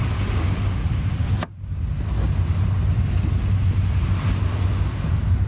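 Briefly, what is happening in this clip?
Steady wind buffeting the microphone with the wash of surf behind it, a loud low rumble under an even hiss.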